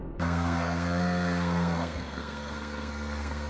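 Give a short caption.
Mini quad (kids' ATV) engine running and revving as the quad slides around on gravel.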